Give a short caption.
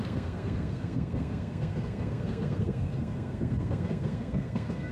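Union Pacific intermodal freight train rolling past, its container and trailer cars making a steady rumble with irregular clickety-clack from the wheels over the rail joints.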